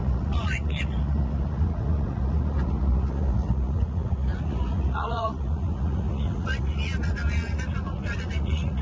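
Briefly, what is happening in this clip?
Steady low drone of a diesel truck's engine and road noise inside the cab while driving, with a voice coming and going over it.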